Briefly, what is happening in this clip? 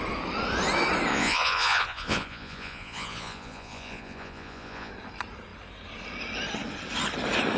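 Radio-controlled trucks driving on a dirt track, their motors whining and rising in pitch as they accelerate, with the hiss of tyres on dirt.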